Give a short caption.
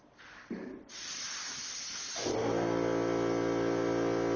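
Air-fed paint spray gun hissing in two short spells as it coats a car bumper cover.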